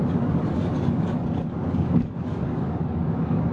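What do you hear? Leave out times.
Cabin noise in an Audi TT Mk2 (8J) at highway speed: a steady rush of wind and tyre noise.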